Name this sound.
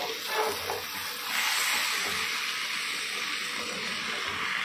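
spatula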